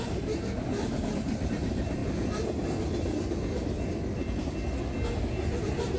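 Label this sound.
train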